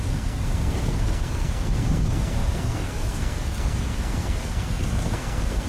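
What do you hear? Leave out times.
Steady rain falling, with sharp ticks of drops striking a hard surface, and low thunder rumbling.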